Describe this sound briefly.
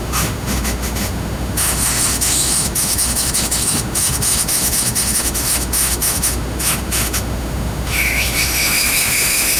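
Short scratchy strokes of a nail tool working on an acrylic nail, scraping and rubbing in quick runs.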